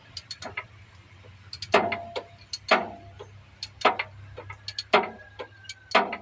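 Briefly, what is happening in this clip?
Hand tool working a starter motor's long mounting bolt: irregular sharp metallic clicks and clinks.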